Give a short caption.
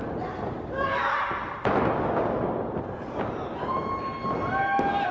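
Sharp thuds of wrestlers hitting the ring.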